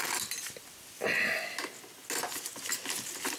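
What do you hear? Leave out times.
Screwdriver loosening the mounting screws of a socket 775 CPU heatsink-fan: scattered small metallic clicks and clinks.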